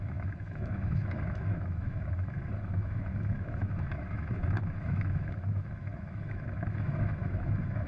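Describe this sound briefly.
Mountain bike on a rough dirt trail, heard through a camera mounted on the bike or rider.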